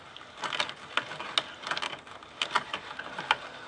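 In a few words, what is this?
woodworking hand tool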